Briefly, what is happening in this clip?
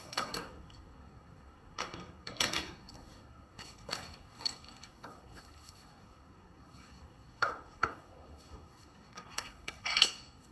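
A small metal springform cake pan being unwrapped and handled on a wooden table: scattered clinks and clatters of the tin pan and its removable base, with the crinkle of plastic wrap being peeled off.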